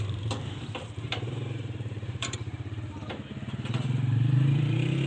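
A steady engine hum, like a passing motor vehicle, that swells to its loudest in the second half and then fades. Several sharp metallic clicks in the first half come as the washing-machine motor's small pulley is worked loose with a key.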